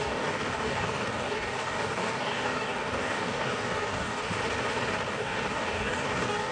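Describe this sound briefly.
Small tracked rice combine harvester running steadily, its engine and threshing machinery holding an even, constant pitch as it unloads grain.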